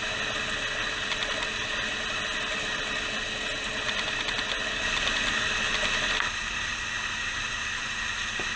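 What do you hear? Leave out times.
Antique clockwork roasting jack running, its brass gear train turning with a steady whirring.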